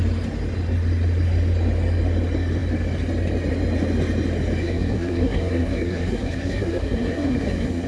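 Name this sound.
passenger train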